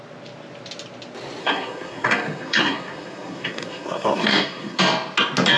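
Irregular metal knocks and clanks, about seven of them and louder in the second half, as a hydraulic ram is worked into place on a snow plow.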